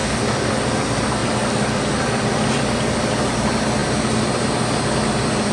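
Steady mechanical hum and rushing air noise from running kitchen equipment, unchanged throughout, with one brief tap near the end.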